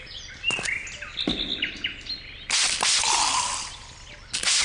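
Birds chirping, with a few sharp clicks, then two loud hissing bursts of noise about half a second long, one around three seconds in and one near the end.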